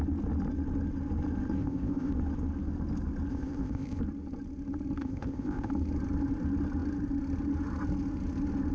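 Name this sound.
mountain bike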